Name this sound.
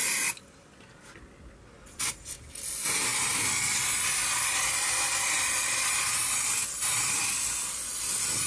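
spray paint can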